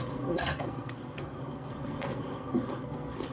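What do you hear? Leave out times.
Metal spoon and fork clinking and scraping against a glass bowl of noodles, in scattered sharp clicks over a faint steady hum.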